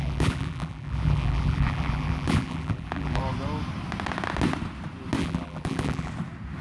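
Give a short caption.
Aerial fireworks going off: a string of sharp bangs and cracks at irregular intervals over a low rumble.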